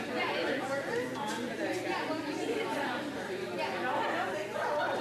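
Indistinct chatter of several people talking at once in a large room, with no single voice standing out.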